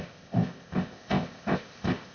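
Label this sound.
steam locomotive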